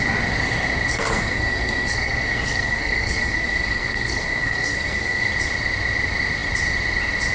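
Crickets chirping steadily in a continuous high trill, with faint regular chirps about twice a second. A single light knock about a second in.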